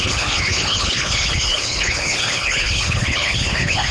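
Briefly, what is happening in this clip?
Outdoor ambience of many small birds chirping and calling at once over a low rumble.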